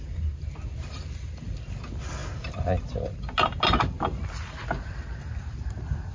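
AL-KO Safety Compact hitch lock being fitted over a caravan's coupling head: scattered metal clicks and knocks, with a pair of loud clunks about halfway through as the lock is pushed on and latched.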